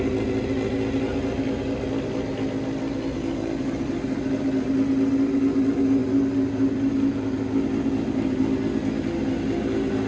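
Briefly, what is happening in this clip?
Kawasaki Zephyr400χ air-cooled inline-four running through a Pretty Racing full exhaust.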